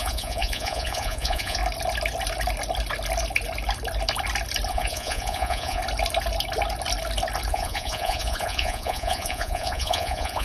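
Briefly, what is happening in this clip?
Two-tier barrel pump waterfall fountain running: water pours from the hand-pump-style spout into the upper barrel and spills over into the lower basin, a steady splashing trickle.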